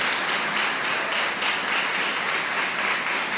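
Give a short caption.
Audience applauding.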